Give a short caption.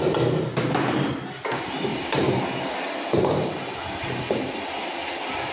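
Metal ladle and spatula scraping and knocking against a wok as fried rice is stir-fried and tossed over a high gas flame, many sharp clanks in quick succession. A steady hiss from the burner and frying runs underneath.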